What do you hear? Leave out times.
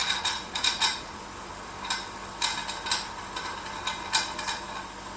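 Light clinks and clicks of lab glassware and a hotplate stirrer being handled, coming in short irregular clusters.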